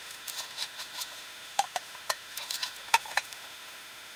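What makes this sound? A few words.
spoon stirring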